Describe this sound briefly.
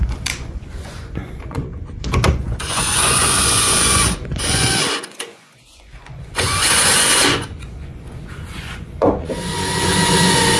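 Cordless DeWalt drill driving bolts into a metal bracket, running in four bursts with short pauses between them.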